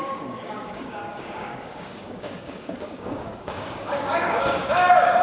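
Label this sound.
shouting crowd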